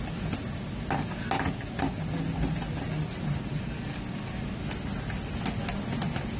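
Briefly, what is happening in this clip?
Hands handling an air conditioner's metal electrical box and its wiring and plastic parts: light clicks and ticks.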